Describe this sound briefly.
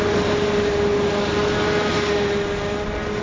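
Self-propelled forage harvester and the tractor beside it running under load while chopping corn: a steady machine drone whose held tones waver in pitch.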